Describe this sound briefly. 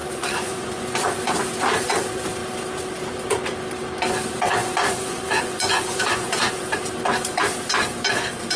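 Spatula scraping and tapping against a frying pan as eggs are stirred and scrambled, in irregular strokes.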